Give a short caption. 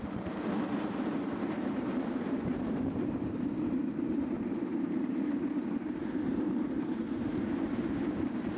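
Wind rushing over the microphone and the steady roll of longboard wheels on asphalt during a fast downhill run.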